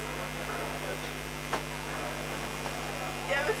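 Steady electrical mains hum, with a single sharp click a little before halfway.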